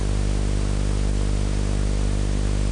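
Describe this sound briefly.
Steady electrical buzz and hiss from a camcorder recording with its microphone unplugged: a hum with many evenly spaced overtones over a constant hiss, and no room sound.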